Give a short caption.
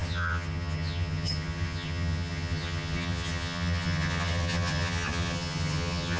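Metal spanner clicking and knocking against the front fork's top nut and stem bolts of a Hero Honda motorcycle as they are loosened, in scattered sharp clicks.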